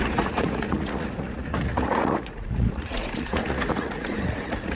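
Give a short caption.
Lapierre GLP2 electric enduro mountain bike riding down rocky singletrack: tyres running over rocks and dirt, the bike clattering over bumps, with constant rumble of wind on the microphone.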